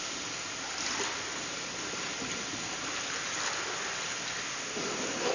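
Steady rush and lapping of koi pond water at the edge, with a short louder stretch of sloshing about five seconds in.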